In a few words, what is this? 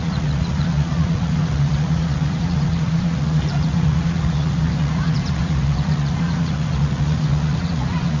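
duckling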